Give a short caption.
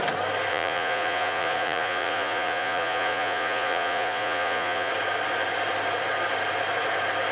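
A few sharp knocks.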